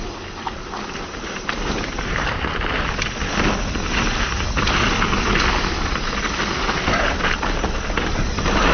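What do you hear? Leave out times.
Wind buffeting a chest-mounted action camera's microphone as a mountain bike rolls down a dirt trail, with tyre noise on gravel and knocks from the bike over bumps.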